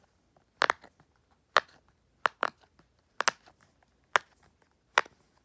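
Blue round silicone pop-it fidget toy having its bubbles pushed through one by one on its loud side: sharp, loud pops about once a second, now and then two close together.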